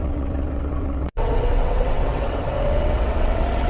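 Lovol 504 tractor's diesel engine running: a steady low rumble at first, then, after a brief break, running under way with a whine that rises slowly in pitch as the tractor picks up speed.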